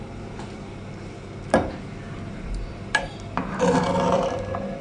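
A metal spoon and wire whisk working through curdled milk in a non-stick pan, scooping the separated curds out of the whey. The sound is faint scraping against the pan, with a sharp clink about one and a half seconds in and a couple of lighter ones a little later.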